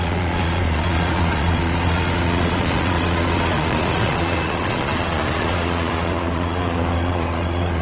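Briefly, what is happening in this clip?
V/Line N-class diesel-electric locomotive passing close by with its passenger train.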